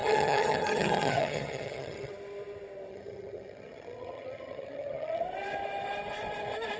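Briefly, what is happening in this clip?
Brushless electric motor and propeller of a fast RC catamaran speedboat, a 51 mm prop on a Thunderbolt cat, running as a steady high whine.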